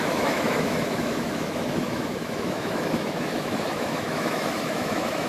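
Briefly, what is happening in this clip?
Ocean surf breaking and washing over rocks, swelling and easing with each wave.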